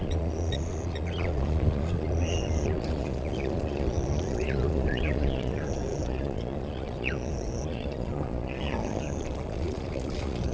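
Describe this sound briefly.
Bush ambience at a waterhole.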